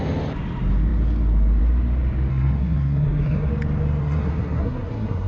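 Road traffic: motor vehicle engines running with a steady hum and a heavy low rumble that swells about half a second in.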